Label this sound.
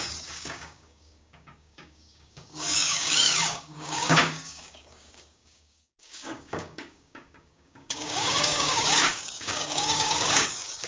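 electric drill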